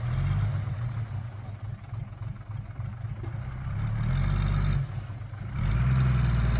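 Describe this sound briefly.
Small Komatsu bulldozer's diesel engine working.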